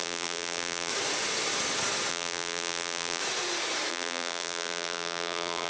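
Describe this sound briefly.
DeWalt Multicutter dry-cut metal chop saw running and cutting a slot into a metal part held in a vise, with a steady high whine.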